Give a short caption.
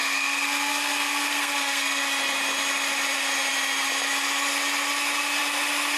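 Electric hand mixer running steadily as its beaters work mashed sweet potato and flour in a plastic bowl, with a steady motor whine.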